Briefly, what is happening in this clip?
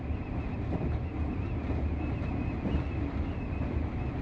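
A JR 201 series electric train running steadily at speed, heard from the driver's cab: a low, even rumble of the wheels on the rails, wind rushing past the cab window, and a steady jet-like whine.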